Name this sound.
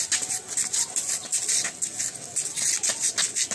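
footsteps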